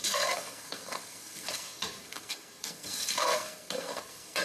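Meat sizzling as it fries on a high gas flame in an aluminium pot, stirred with a metal spatula that scrapes through the pieces in two swells, at the start and about three seconds in, and knocks sharply against the pot several times.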